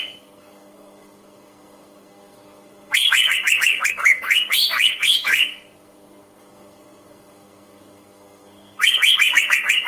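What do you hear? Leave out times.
Female Asian fairy-bluebird calling.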